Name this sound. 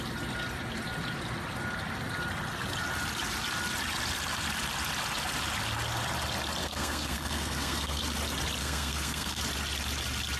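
water pouring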